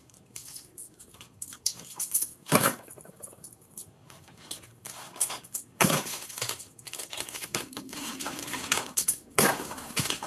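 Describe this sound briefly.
Plastic claw hair clips being unclipped from their cardboard display card and handled: scattered light clicks, rattles and rustles.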